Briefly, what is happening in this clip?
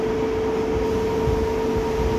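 Electric fan running steadily in a small tiled room: an even whirring hiss with a constant low hum tone.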